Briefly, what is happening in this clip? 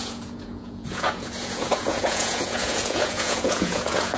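Paper wrapping and a clear plastic sleeve crinkling and rustling as a rolled diamond painting canvas is unwrapped by hand.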